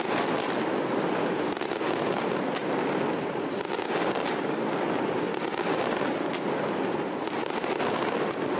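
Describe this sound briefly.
Fireworks display.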